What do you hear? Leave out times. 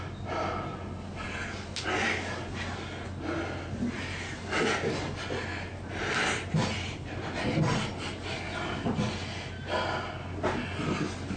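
A man breathing heavily and audibly, out of breath from a long set of bodyweight squats.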